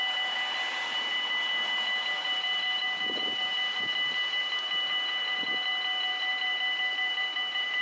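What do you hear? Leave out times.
Electric warning bells of a Dutch automatic half-barrier level crossing ringing continuously, a rapid, steady metallic ringing: the signal that a train is approaching and the barriers are down or coming down.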